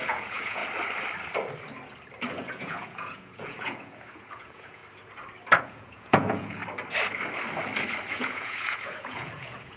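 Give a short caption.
Water splashing and sloshing unevenly.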